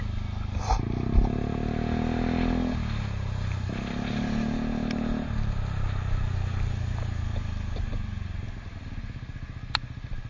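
Yamaha Cygnus X scooter's single-cylinder engine accelerating twice, its pitch rising for about two seconds each time and cutting off as the throttle closes, then running low and steady as the scooter slows for a red light.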